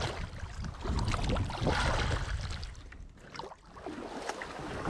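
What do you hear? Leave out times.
Perception kayak being paddled across a lake.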